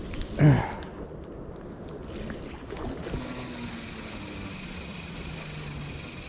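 Spinning fishing reel being cranked, a steady whirring that starts about two and a half seconds in and runs on evenly, with a brief word or two of voice near the start.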